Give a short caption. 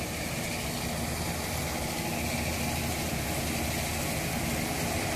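Fieldking multicrop combine harvester at work cutting rice.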